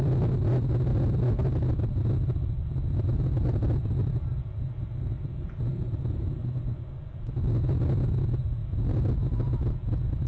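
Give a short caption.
Loud, low rumble that swells and dips irregularly in level.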